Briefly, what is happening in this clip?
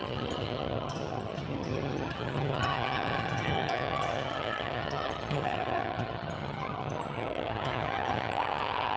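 A futsal ball being kicked and bouncing on a hardwood gym floor, amid indistinct voices of players and spectators, all echoing through a large hall.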